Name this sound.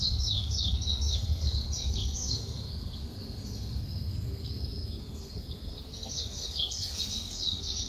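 bird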